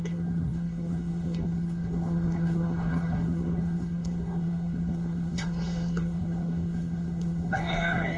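A long-haired tabby cat gives one short meow near the end, its pitch wavering and dipping slightly, over a steady low hum.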